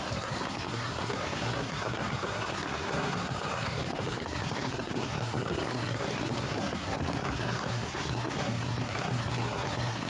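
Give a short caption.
Steady rain, a dense hiss made up of countless close drop ticks.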